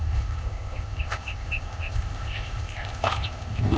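A duckling peeps five times in quick, high succession about a second in. Near the end there is a sharp knock, with a low rumble underneath throughout.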